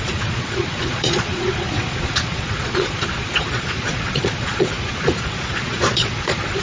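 Close-up mouth sounds of eating noodles with a fork: irregular sharp clicks and smacks from chewing and the fork. The loudest comes about a second in, with another near the end.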